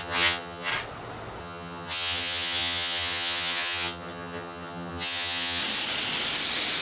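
HVLP spray gun spraying urethane finish: two brief puffs, then two steady passes of hissing spray about two seconds each, with a short break between them.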